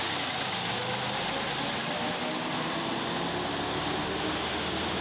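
AEC Routemaster double-decker bus engine pulling away past the kerb, its note rising steadily in the first few seconds as it accelerates, over loud, steady street traffic noise.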